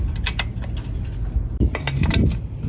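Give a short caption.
Light metallic clicks and clinks of a hand tool against an outboard motor's lower unit.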